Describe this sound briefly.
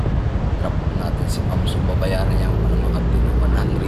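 Motorcycle engine idling with a steady low rumble, amid street traffic noise.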